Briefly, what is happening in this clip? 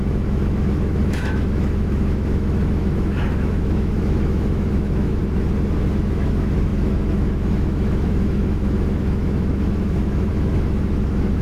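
Steady, unchanging low drone of a fishing vessel's engine running.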